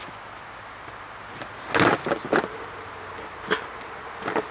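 Skateboard knocking down sharply onto a painted board laid on the ground about two seconds in, followed by a few lighter knocks as he steps onto it. An insect chirps in a fast, even pulse behind it.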